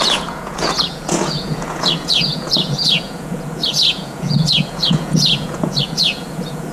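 Small birds chirping: a steady string of short, falling chirps, several a second, with a few faint low knocks around the middle.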